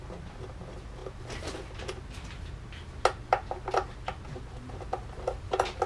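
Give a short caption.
Screwdriver turning a screw through a shotgun's rubber recoil pad to take off the original stock.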